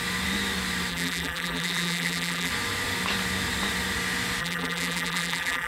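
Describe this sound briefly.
EleksMaker EleksLaser A3 Pro diode-laser engraver running: a steady whir with a low stepper-motor hum that starts and stops in short runs as the gantry moves the laser head.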